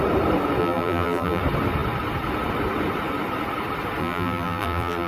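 Steady rumble and hiss from inside a vehicle in a rainstorm, with the engine, rain and wind blending into one unbroken noise.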